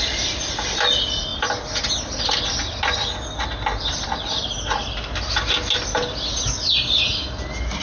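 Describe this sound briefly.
Hand socket ratchet clicking as it undoes the 13 mm nut on a Range Rover height sensor's link arm, with a 10 mm spanner holding the back.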